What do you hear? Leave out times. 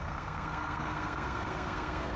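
Volvo tri-axle dump truck's diesel engine running as the truck drives up and passes close by, growing steadily louder, the engine note dipping slightly as it goes past.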